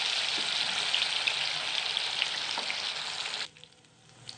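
Masala-coated catla fish pieces frying in hot oil in a kadai: a loud, steady sizzle with crackling. About three and a half seconds in it drops off sharply to a faint sizzle with a few light clicks.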